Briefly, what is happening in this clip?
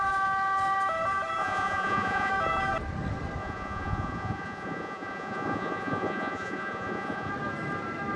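Emergency-vehicle sirens sounding continuously, several steady tones at once with brief regular dips in pitch, over the rumble of vehicle engines.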